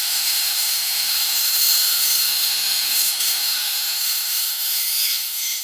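Electric angle grinder with an abrasive disc grinding down a MIG weld seam on galvanized hollow steel tube: a steady gritty grinding noise with a high motor whine, dying away near the end.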